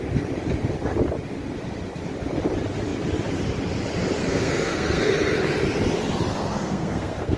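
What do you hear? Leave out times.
Class 450 Desiro electric multiple unit passing along the platform.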